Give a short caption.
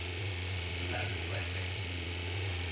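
A steady low electric hum from a running paper-plate making machine, with faint voices over it.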